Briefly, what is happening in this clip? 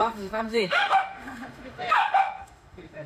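A small fluffy puppy giving a few short, high-pitched yips.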